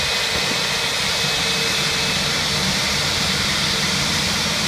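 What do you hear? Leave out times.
A jet airliner's turbofan engine running steadily during a ground engine run: a constant high whine over a low rumble.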